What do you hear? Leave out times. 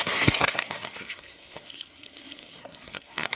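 Clear plastic pouch crinkling and crackling as it is handled, in two spells.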